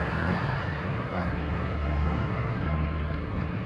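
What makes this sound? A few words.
truck engine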